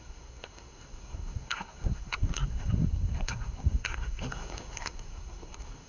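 Footsteps crunching on grit-strewn, snowy pavement: a string of irregular sharp crunches from about one and a half seconds in to past the middle, over an uneven low rumble.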